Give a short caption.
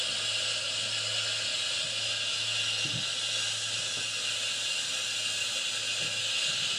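A recorded airliner engine start-up soundtrack playing through small PC speakers inside a model aircraft fuselage. With both engines running, it gives a loud, steady turbine hiss and rush over a faint low hum.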